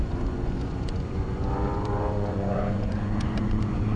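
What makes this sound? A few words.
propeller airplane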